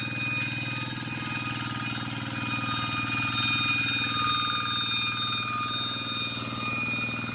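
Two-wheel walking tractor's single-cylinder diesel engine running steadily under load, with a steady high-pitched ringing whine over the engine note.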